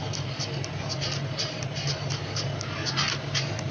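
Hot cooking oil crackling faintly in a frying pan, with small irregular pops, over a steady low hum.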